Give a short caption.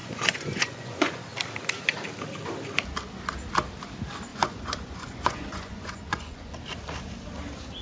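Small screwdriver prying at a plastic security-camera housing: a string of sharp clicks, taps and scrapes of metal on plastic.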